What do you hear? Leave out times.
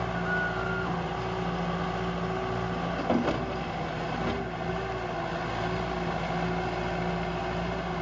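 Bobcat S630 skid-steer loader's diesel engine running steadily as it drives and lifts its bucket arms.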